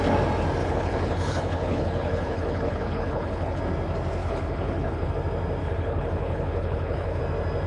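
CSX road slug and GP40-2 locomotives rolling slowly past at close range: a steady heavy diesel rumble with the wheels rolling on the rail, and a faint high whine from about halfway through.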